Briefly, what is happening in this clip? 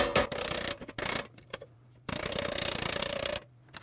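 Hammer blows in a rapid, even run on the rusty sheet-steel pan of an old-fashioned popcorn popper, knocking out its dents against a vise.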